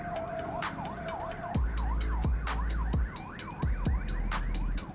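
A siren yelping, its pitch sweeping rapidly up and down several times a second, with a steady tone under it that stops about two seconds in. From then on, wind rumbles on the microphone of the moving scooter.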